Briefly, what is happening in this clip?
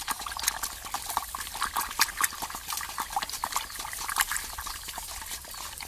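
Wooden stick stirring a thin flour-and-water mix in a metal basin: continuous sloshing and swishing of the liquid, full of quick, irregular little splashes and clicks.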